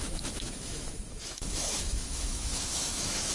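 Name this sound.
clothing rustle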